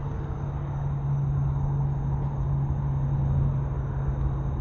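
A steady low hum, like a running engine or motor, with a faint steady high whine above it.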